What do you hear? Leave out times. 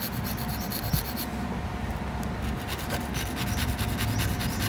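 Small steel fish hook point being rubbed on a stone block to sharpen it.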